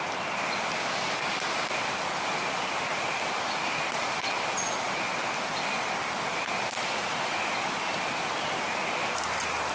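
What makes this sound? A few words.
outdoor ambience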